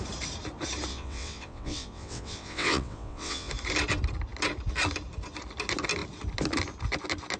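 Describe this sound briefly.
Thin flexible drain-cleaning cable being worked down a car's sunroof drain tube to clear a slow-draining drain.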